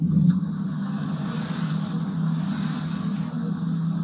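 A video clip's soundtrack playing through room speakers: a steady low hum with a hiss above it, starting suddenly.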